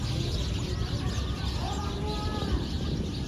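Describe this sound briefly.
Wild birds calling repeatedly, short arching calls one after another.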